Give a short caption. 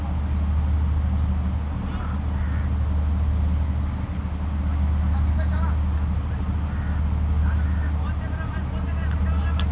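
Outdoor ambience on a cricket field: a steady low rumble that swells and eases a little, with faint, distant voices of players calling now and then.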